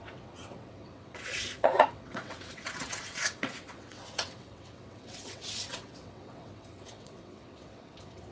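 Plastic packaging and paper wrapping crinkling and rustling in a few short bursts as a snack box is opened and a wrapped treat is unwrapped by hand, loudest about one and a half seconds in, with a few light clicks and taps later on.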